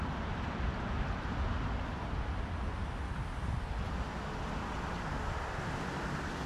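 Steady road traffic noise from nearby highway traffic, with wind rumbling on the microphone.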